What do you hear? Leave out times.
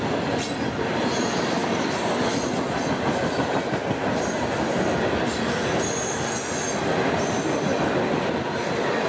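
Freight train's gondolas and tank cars rolling past close by: a steady loud rumble and rattle of steel wheels on rail.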